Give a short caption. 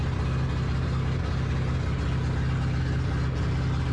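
John Deere 1010's four-cylinder diesel engine running, its speed stepping up and down a few times. The engine smokes heavily, which the owner traces mostly to the fourth cylinder.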